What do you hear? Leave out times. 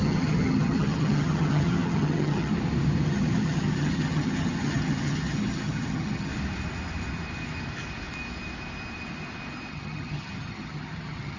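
Driverless Kelana Jaya Line LRT train passing close along the platform and pulling away.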